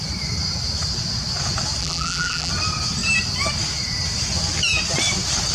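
Forest ambience: a steady high-pitched insect drone over a low rumble, with faint scattered chirps and squeaks, busiest about four and a half seconds in.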